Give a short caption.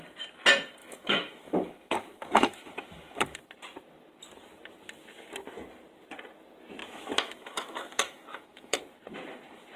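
Handling noise of a phone camera being carried and moved: irregular clicks, knocks and rustling.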